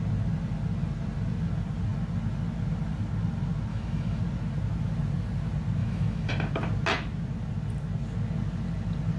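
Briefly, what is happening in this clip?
Steady low background rumble throughout.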